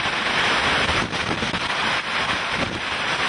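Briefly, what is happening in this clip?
Hurricane-force wind blowing steadily and gusting hard against the microphone, with driving rain.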